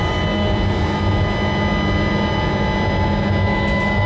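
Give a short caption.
Copenhagen Metro driverless train running at speed, heard from inside the car: a steady rumble of wheels on the rails with a steady high-pitched whine over it.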